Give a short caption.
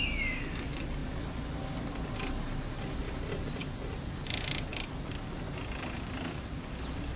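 Steady high-pitched chorus of insects chirring on the summer slopes, with a low rumble underneath.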